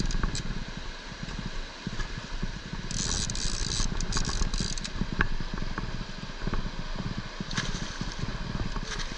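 Hooked flathead catfish thrashing and splashing at the surface beside a landing net, in hissing bursts about two and a half seconds in and again near the end, over a steady low rumble.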